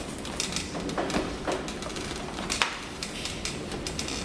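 Hard plastic Stormtrooper armour plates clicking and knocking lightly as hands fit and adjust them. The taps come irregularly, with one sharper knock near three seconds in.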